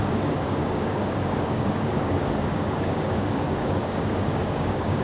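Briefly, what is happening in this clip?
Creek rapids pouring over a low rock ledge: a steady, unbroken rush of whitewater.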